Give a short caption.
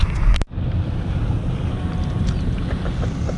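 Wind buffeting an action camera's microphone on a kayak on open water: a steady low rumble with hiss and a few scattered light knocks.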